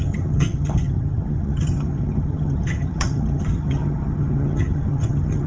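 Young crow pecking kibble from a steel bowl on a metal feeding tray: irregular sharp knocks and clicks of its bill striking the metal and the food, some with a dull thump.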